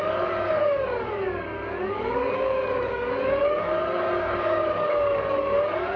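Electric stand mixer switched on and running, its flat beater mixing flour into cookie dough. The motor whine starts suddenly and slowly rises and falls in pitch.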